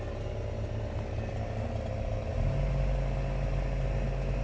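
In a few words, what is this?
chainsaw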